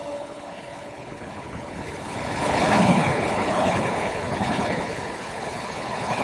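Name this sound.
train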